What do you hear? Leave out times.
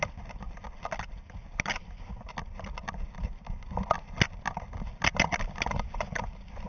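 Camera mounted on a moving hunting dog: irregular knocks and rattles from the camera mount and collar hardware, over a steady rumble of wind and dry grass brushing past the microphone.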